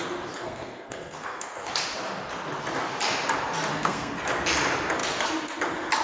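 Table tennis balls knocking on bats and tables: many sharp, irregular clicks, several a second, echoing in a large hall.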